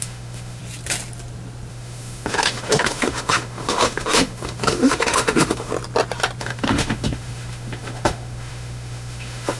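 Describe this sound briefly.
Trading cards, foil booster packs and cardboard booster boxes being handled on a table: rustling and crinkling with light knocks and clicks, in several bursts with pauses between.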